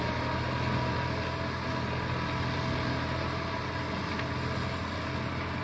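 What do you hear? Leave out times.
Solis Yanmar tractor running under load with its PTO-driven sugarcane trash shredder (pala cutter) spinning and chopping dry cane leaves. It makes a steady mechanical drone with a held whine that fades slowly as the tractor moves away.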